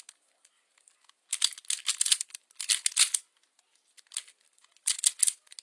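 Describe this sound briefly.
Pyraminx puzzle being turned fast by hand in a speedsolve: quick runs of plastic clicking and scraping turns, in bursts with short pauses between them.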